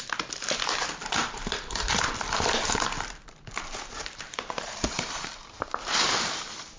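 A tea packet crinkling and rustling as it is handled, with small sharp clicks throughout. About five and a half seconds in comes a short hiss as loose tea leaves pour from it into a bowl.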